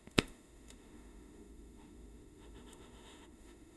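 Arteza Everblend alcohol marker nib rubbing back and forth on paper as a colour swatch is filled in, a faint scratchy sound. A single sharp click comes about half a second in.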